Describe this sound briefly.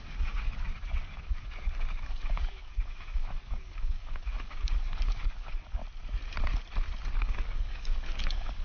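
E-bike ridden fast over a dirt forest trail: a steady rumble of tyres and wind on the microphone, with frequent sharp clicks and rattles as the bike jolts over bumps.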